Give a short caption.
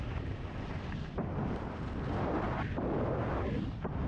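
Wind buffeting the camera microphone as the skier moves fast downhill, a heavy continuous rumble.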